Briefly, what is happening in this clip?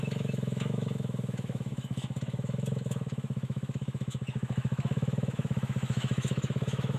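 Suzuki Satria FU 150cc single-cylinder motorcycle engine running in a homemade buggy at a steady pace.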